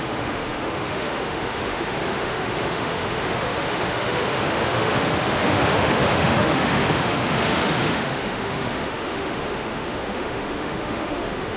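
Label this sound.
sea water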